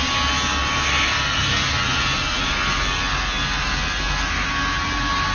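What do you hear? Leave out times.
Electric hair clippers buzzing steadily while cutting a customer's hair.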